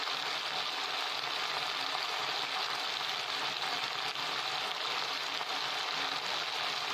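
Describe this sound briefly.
Mixed vegetables sautéing in oil in a pot, with a steady, even sizzle.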